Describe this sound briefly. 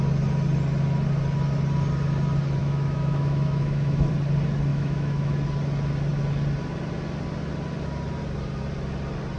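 Farm tractor engine running steadily while pulling a hay rake.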